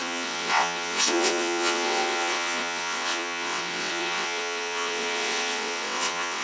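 Old steel pliers being worked open and closed by hand, with two sharp metal clicks about a second and a half and a second in and a few lighter ticks after. Under them runs a faint wavering tone that slides slowly up and down.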